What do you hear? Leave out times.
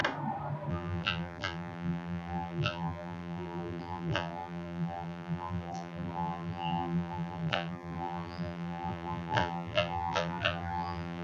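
Computer mouse clicking at irregular intervals, single clicks and quick pairs, faint over a steady low hum.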